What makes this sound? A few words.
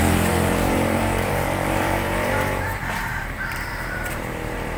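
vehicle engine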